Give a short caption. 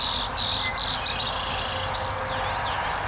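Birds chirping and calling over a steady low background rumble.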